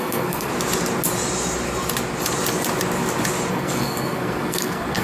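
Clear plastic zip-lock bag crinkling and tape being handled as fingers press a note onto it, with scattered small clicks and taps over a steady background hiss. The sound cuts off abruptly a little before the end.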